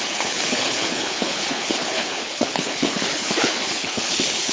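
Snowboard sliding over snow: a steady rushing hiss broken by many small, irregular knocks as the board chatters over bumps.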